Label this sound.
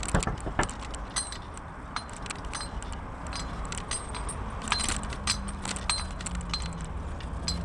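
keys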